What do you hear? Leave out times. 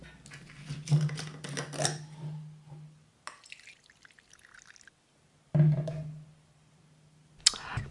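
Mouthwash poured from a plastic bottle into its screw cap, among sudden knocks and clicks of the plastic cap and bottle being handled.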